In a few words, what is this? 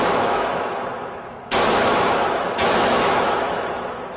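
pistol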